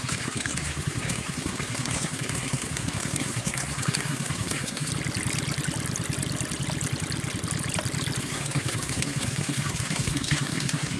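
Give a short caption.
Shallow water trickling and splashing steadily as it runs through a gap cut in a muddy bank.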